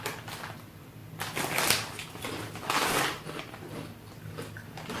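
A potato chip bag crinkling as it is handled and potato chips being crunched, in two short crackly bursts with quieter rustling between.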